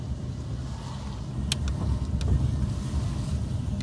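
Car driving slowly along a wet street, heard from inside the cabin: a steady low rumble of engine and tyres, with a few short clicks around two seconds in and again near the end.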